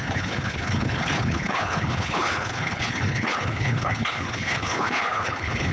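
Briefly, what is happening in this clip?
Pile-driving rig at work.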